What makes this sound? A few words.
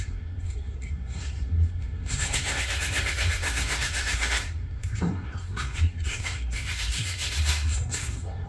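sanding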